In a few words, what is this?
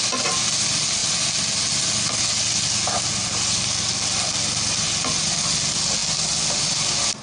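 frying onions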